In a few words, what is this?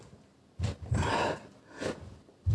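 breathing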